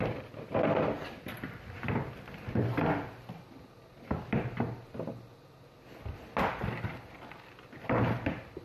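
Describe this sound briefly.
Cardboard action-figure box with a clear plastic window being handled and turned over.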